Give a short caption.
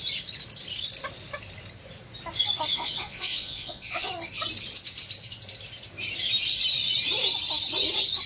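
Chickens clucking and calling now and then.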